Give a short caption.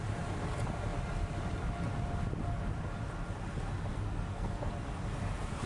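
Steady road and engine noise of a car driving.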